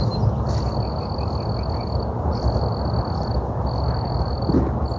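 A field insect trilling at a high pitch in trills about a second long with short breaks between them, over a steady low rumble.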